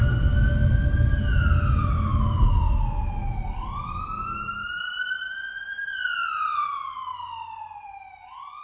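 Emergency-vehicle siren wailing in a slow rise and fall, twice through, over a low rumble that drops away about halfway. It fades near the end and cuts off suddenly.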